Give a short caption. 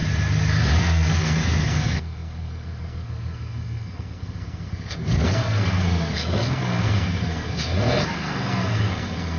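Jeep Comanche's 4.0-litre Renix-injected straight-six running and being blipped at the throttle several times, its pitch rising and falling with each rev. It is being tested after a throttle body cleaning and throttle position sensor adjustment meant to cure a misfire and rough, surging idle.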